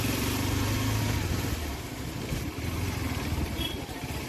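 KTM RC 390's single-cylinder engine running under way, steady for about two seconds, then quieter and more uneven.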